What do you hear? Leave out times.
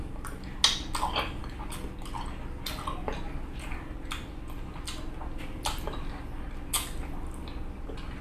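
Close mouth sounds of eating rambutan: wet chewing, smacking and sucking with many irregular small clicks.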